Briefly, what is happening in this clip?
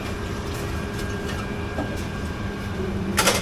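Steady mechanical hum of fish-and-chip shop kitchen equipment, such as fryers and extraction running.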